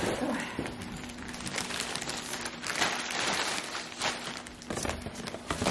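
Plastic grocery bags and food packaging rustling and crinkling in irregular handfuls as items are pulled out and unpacked.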